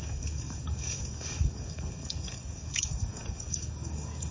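A hand sloshing and scooping through shallow water in a woven bamboo basket: small wet squishy splashes with scattered faint clicks, the sharpest about three seconds in, over a low rumble.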